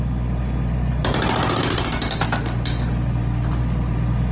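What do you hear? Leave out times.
Hydraulic breaker on a Takeuchi mini digger hammering concrete in bursts of rapid blows.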